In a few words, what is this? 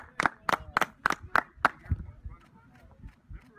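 clapping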